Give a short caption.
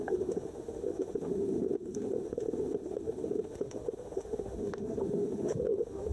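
Underwater sound picked up by a submerged camera: a muffled, continuous low water rush with irregular clicks and crackles scattered through it.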